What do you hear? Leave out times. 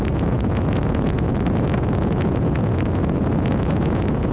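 Severe thunderstorm straight-line winds, gusting around 50 mph, blasting across the microphone: a loud, steady rushing roar, heaviest in the low end.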